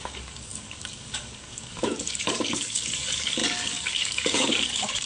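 Sliced onions and chillies sizzling in hot oil in a metal pan, frying toward light golden. From about two seconds in, a spatula stirs them, scraping and knocking against the pan over the sizzle.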